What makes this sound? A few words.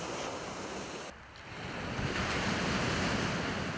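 surf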